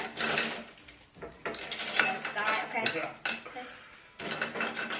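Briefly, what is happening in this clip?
A hand rummaging through a glass bowl full of plastic markers: the markers clatter and clink against each other and the glass in several irregular bursts with short pauses between.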